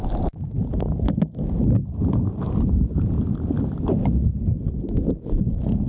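Slime squished and pressed directly over a microphone, giving loud, dull squelching and rubbing, mostly deep in pitch. There is a brief break about half a second in.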